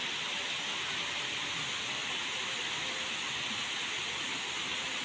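Several waterfalls pouring into a pool, a steady, unbroken rush of falling and splashing water.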